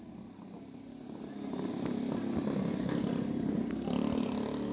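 Motorcycle engine running, growing louder over the first two seconds and then holding steady.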